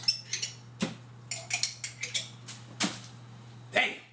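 A glass jar and spoon clinking and knocking as they are handled, a sharp clink every half second to second, over a steady low hum. There is a louder swish about four seconds in, as the hum drops away.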